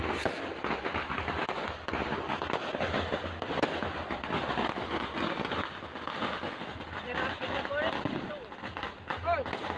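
Firecrackers and fireworks going off in a dense, continuous crackle of rapid pops, with voices calling out over them.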